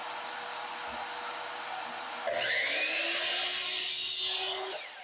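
A shop vacuum hooked to a Genesis GMS1015LC 10-inch compound miter saw runs steadily. About two seconds in, the saw's motor starts with a rising whine and the blade cuts through an SPC vinyl floor plank, and the sound cuts off sharply about four and a half seconds in.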